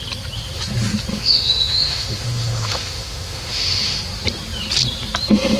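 Macaques handling a paper milk carton and food, with scattered light clicks and rustles. A high chirp glides down about one and a half seconds in, and a sharp knock about five and a half seconds in is the loudest moment.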